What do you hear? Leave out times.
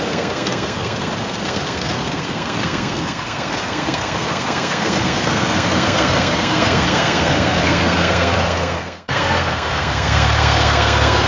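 Kubota DC-105X rice combine harvester running steadily under load as it cuts and threshes rice.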